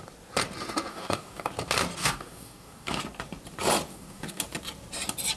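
Metal tweezers clicking and scraping against the edge of an LED panel's board and housing as it is pried at, a string of irregular small clicks and scrapes.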